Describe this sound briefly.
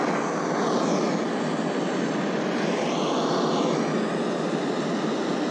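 Plumber's butane-propane gas torch burning with a steady rushing hiss as it heats aluminium to the temperature at which the brazing rod melts and flows into the joint.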